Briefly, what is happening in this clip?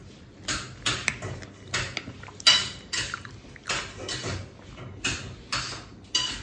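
A metal spoon stirring strawberries and cream in a glass bowl.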